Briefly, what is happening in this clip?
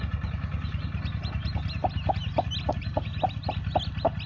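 Newly hatched chicks peeping continuously in the nest, with a broody hen clucking over them.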